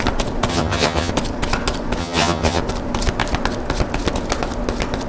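A tarot deck being shuffled by hand: a continuous run of quick, irregular card flicks and clicks.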